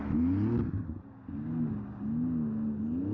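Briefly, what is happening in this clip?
Race car engine revving up and down again and again as the throttle is worked while the car slides on the ice track.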